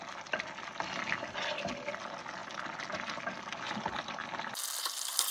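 Wooden spoon stirring chunks of beef curry in a clay pot: wet squelching and bubbling of the meat and its juices, with light scrapes and taps of the spoon. About four and a half seconds in it changes abruptly to a steadier hiss with a faint low hum.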